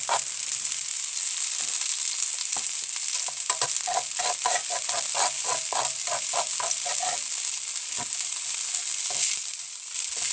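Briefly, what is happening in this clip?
Steady sizzling with scattered sharp pops from a hot frying pan spread with coarse sea salt, with Pacific saury laid on the salt to grill. Early on, two runs of quick, repeated strokes come from a wooden spatula spreading the salt across the pan.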